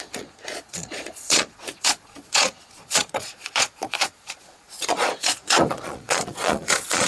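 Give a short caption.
Refrigerator's sheet-metal outer skin being pried loose with a screwdriver and peeled away: a string of short scraping strokes.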